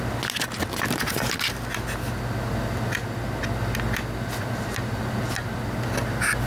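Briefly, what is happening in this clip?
Camera handling noise picked up by the camera's own microphone.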